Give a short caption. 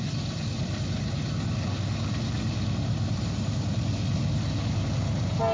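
Diesel freight locomotives rumbling as they approach and pass.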